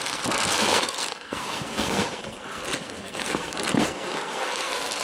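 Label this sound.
plastic bag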